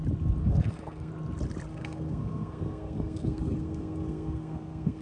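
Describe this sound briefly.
A boat motor idling with a steady low hum, under small irregular splashes and sloshing of water.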